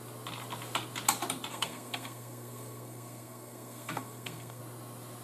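Typing on a computer keyboard: a quick run of key clicks about half a second in, then a few single key presses near the end, over a steady low hum.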